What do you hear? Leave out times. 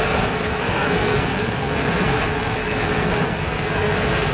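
Passenger coaches of a train hauled by an electric locomotive rolling steadily past, with the continuous rumble and clatter of wheels on rail.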